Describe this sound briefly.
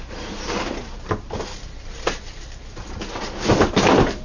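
Crinkling and tearing of packaging being handled.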